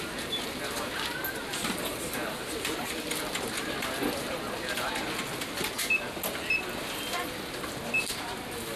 Berlin, Friedrichstr., bookstore - christmas bookstore
a year later...